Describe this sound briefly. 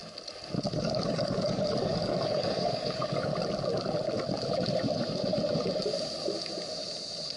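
Scuba diver breathing through a regulator underwater.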